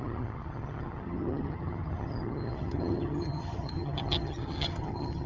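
Outdoor ambience of open parkland: a low rumble of wind and handling on the microphone, with a few faint bird calls.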